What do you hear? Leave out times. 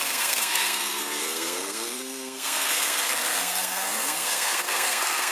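Motoball motorcycle engines running and revving on the pitch.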